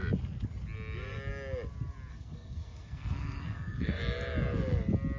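Cattle mooing: several drawn-out moos that overlap in two groups, one about a second in and another from about three to five seconds in, then a single call held near the end, over a steady low rumble.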